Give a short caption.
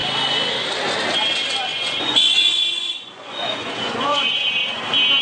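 Busy street traffic with voices.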